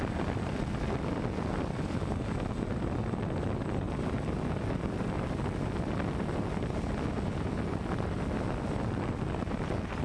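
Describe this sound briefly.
DJI Phantom 1 quadcopter's four propellers and motors, heard from the camera riding on the drone.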